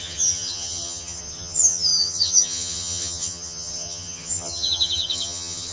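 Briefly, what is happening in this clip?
Chestnut-capped blackbirds singing.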